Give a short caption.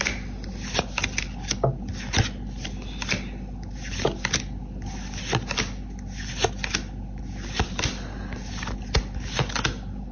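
Paper trading cards handled in the hand, each card flicked and slid off the stack to reveal the next.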